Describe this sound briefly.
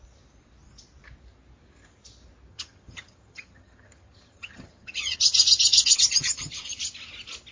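Small songbirds chirping, with short, high call notes scattered throughout.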